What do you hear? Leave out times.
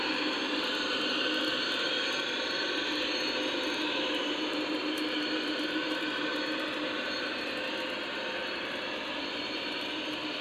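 Sound system of Lionel O scale SD60 model diesel locomotives: a diesel horn chord sounds briefly.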